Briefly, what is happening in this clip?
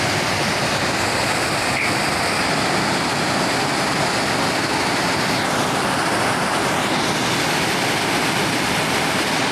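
Steady rush of a tall cascading waterfall and the rocky river rapids below it.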